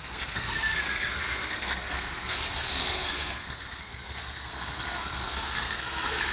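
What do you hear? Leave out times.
Steady low rumble of heavy trucks queued on a dirt road, with short high-pitched sounds scattered over it.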